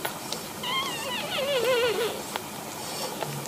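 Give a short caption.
Newborn Cavalier King Charles Spaniel puppies squeaking and whimpering while they nurse.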